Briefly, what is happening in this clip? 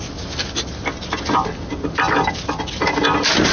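Brake pads and a metal pad retaining clip being handled and fitted into a Brembo caliper.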